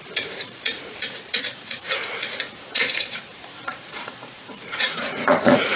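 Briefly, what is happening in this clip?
The Webster-Chicago 346 record changer's mechanism clicking and ratcheting as its parts move.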